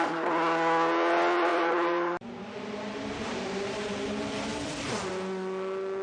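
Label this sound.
race car engine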